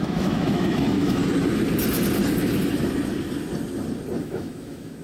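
VL10 two-section electric locomotive passing close by on the track, loudest from about one to three and a half seconds in, then fading as it moves away.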